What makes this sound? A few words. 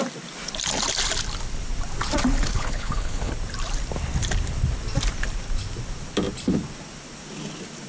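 boat handling noise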